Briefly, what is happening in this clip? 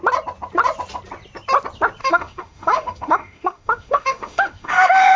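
Chickens clucking in quick short notes over a low hum.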